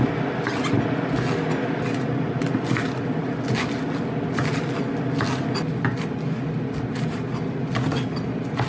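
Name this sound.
kettle and knife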